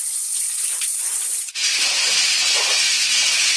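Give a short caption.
A steady hiss of dinner being cooked in a kitchen, with a few sharp clinks.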